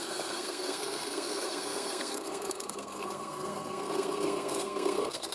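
Pillar drill driving a bi-metal hole saw through the sheet-steel wall of an old propane bottle, a steady cutting whine and grind as the saw chews into the metal. A higher steady tone joins about two seconds in and drops away about three seconds later.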